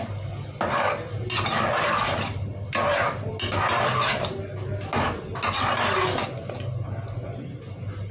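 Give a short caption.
Chicken curry with freshly added yogurt sizzling in an aluminium pot.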